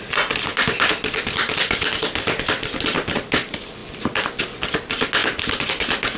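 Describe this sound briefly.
Tarot cards being shuffled and handled by hand: quick papery flicks and taps in bursts, with short pauses between.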